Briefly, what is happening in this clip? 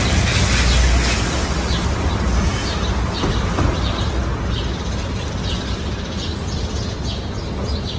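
Small birds chirping in quick, short notes over a steady low outdoor rumble.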